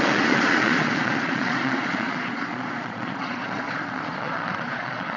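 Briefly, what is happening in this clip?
Motocross dirt bike engines revving hard, their pitch rising and falling as riders race through the corners.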